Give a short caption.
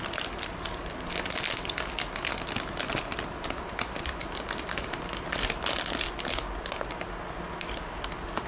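Plastic bubble wrap and a clear plastic bag crinkling and rustling as hands unwrap them.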